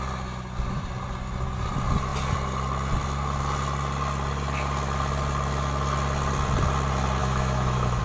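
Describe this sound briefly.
JCB 3DX backhoe loader's four-cylinder diesel engine running under load as it pushes soil with the front bucket, growing steadily louder as the machine comes closer.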